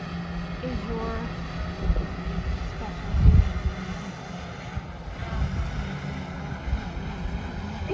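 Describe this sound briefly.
Wind buffeting a phone's microphone: a gusty low rumble that rises and falls, with faint distant voices underneath.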